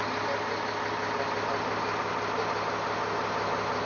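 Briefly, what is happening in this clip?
Engine of a 48-foot charter fishing boat running steadily, a constant low hum with an even wash of noise over it, heard from on board while under way.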